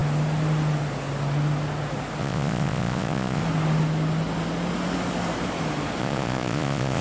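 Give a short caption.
Surf and breaking waves, a steady rushing wash. Over them a boat engine drones.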